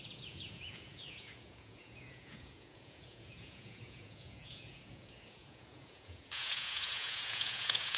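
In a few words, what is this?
frying meat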